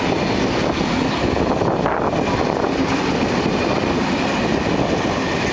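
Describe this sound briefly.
SNCF Corail passenger coaches of a departing diesel-hauled train rolling past close by.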